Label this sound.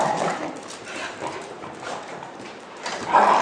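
dog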